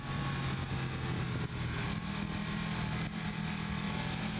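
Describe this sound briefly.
Ducati 1299 Panigale S's Superquadro V-twin engine running hard on track, its pitch rising and falling as the rider accelerates and shifts, heard from an onboard camera under a steady rush of wind noise.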